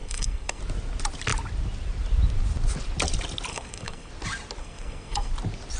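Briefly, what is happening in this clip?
Scattered sharp knocks and clicks of an angler handling rod and fish in a kayak while landing a hooked bass.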